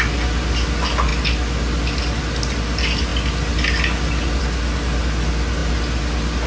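Chicken wings frying in hot grease in a pan: a steady sizzle with a few faint crackles, over a low steady hum.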